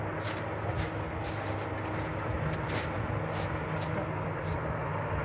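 A steady low engine drone under an even hiss, with no change in pace.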